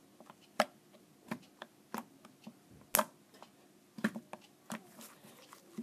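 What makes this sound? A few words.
slime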